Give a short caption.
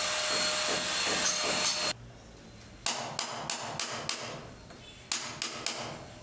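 Hammer striking a steel chisel into a concrete wall.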